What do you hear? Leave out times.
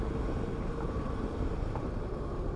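Suzuki V-Strom 250 motorcycle engine running on the move, its pitch rising and falling with throttle and gear changes.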